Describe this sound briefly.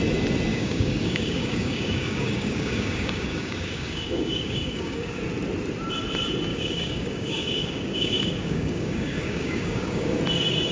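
A steady low rumble, with faint high tones coming and going above it.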